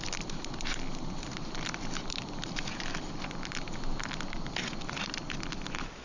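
Foil pouch of cheese sauce crinkling and crackling as it is squeezed out by hand over macaroni, in many short, irregular snaps.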